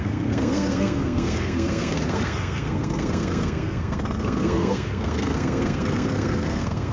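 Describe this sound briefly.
Two-stroke Kawasaki Ninja engine in a dirt-bike build, freshly rebuilt, being ridden with the pitch rising and falling as the throttle opens and closes.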